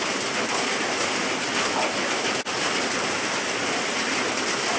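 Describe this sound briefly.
Steady rain falling on leaves and surfaces, an even hiss of drops throughout.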